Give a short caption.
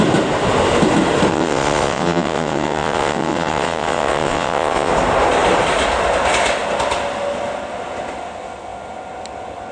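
Keisei 3000-series electric commuter train passing through a station at speed without stopping, its wheels clattering over the rail joints in a rapid run of clicks.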